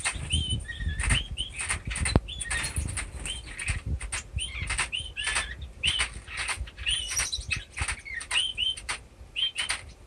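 Owl finch (double-barred finch) in courtship display: short rustling wing flutters and small hops on the cage floor, with many short, hooked chirps, about two a second.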